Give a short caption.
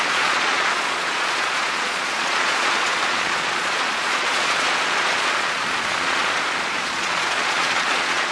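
Heavy downpour: a steady hiss of rain falling on roofs and garden.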